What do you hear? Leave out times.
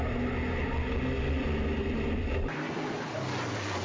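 Diesel engine of a MAN race truck revving hard while its rear tyres spin and squeal in a smoky burnout and donuts.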